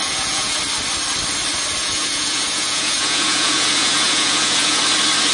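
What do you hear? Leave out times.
Band sawmill running steadily as its blade saws a slab off a teak log.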